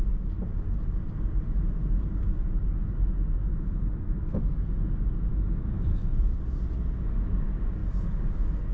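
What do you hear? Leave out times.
Steady low rumble of a car driving at road speed, engine and tyre noise heard from inside the cabin, with a few faint ticks.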